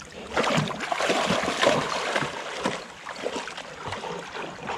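A Rottweiler wading through shallow river water, splashing unevenly, the splashes loudest in the first two seconds.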